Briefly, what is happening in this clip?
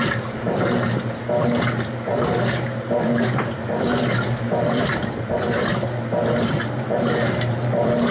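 Colormaq LCA11 Black top-loading washing machine agitating a load of cloths and towels in rinse water.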